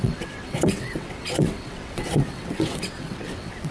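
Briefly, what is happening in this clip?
Kitchen knife chopping cucumber on a thick wooden tree-trunk chopping board.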